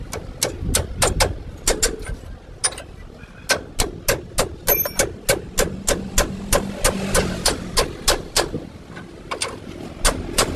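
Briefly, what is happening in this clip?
A hammer striking steel at a truck's leaf spring hanger.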